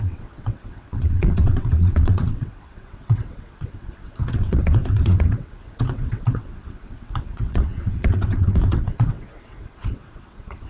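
Typing on a computer keyboard: quick runs of keystroke clicks in several bursts with short pauses between, as a short command is typed and entered four times over.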